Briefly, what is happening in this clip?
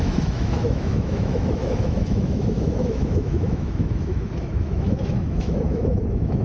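Wind buffeting the microphone of a helmet-mounted camera while riding a bicycle, a steady low rumble that does not let up.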